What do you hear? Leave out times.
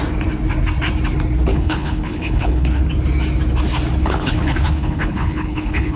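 A small puppy panting faintly, with scattered light ticks over a low steady hum.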